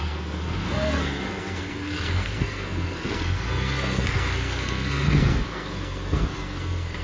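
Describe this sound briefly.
A lifted Jeep Wrangler JK Unlimited's V6 engine running under load and revving up and down as it crawls over boulders. A few sharp knocks come through over the engine.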